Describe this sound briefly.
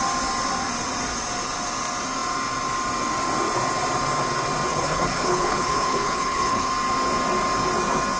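Vertical machining center running: a steady mechanical hum.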